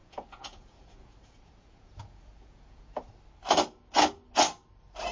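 Cordless drill-driver undoing fixings on a lawnmower engine: three short trigger bursts about three and a half to four and a half seconds in, then a longer run near the end. A few light clicks of handling come before.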